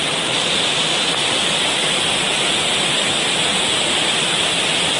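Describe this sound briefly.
Waterfall: a steady, even rush of water falling down a rocky gorge.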